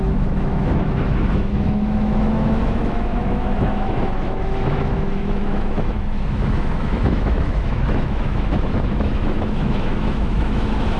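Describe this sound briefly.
Audi RS3's turbocharged five-cylinder engine under hard acceleration on a racetrack, its pitch climbing and breaking off again and again, with heavy wind buffeting on the microphone.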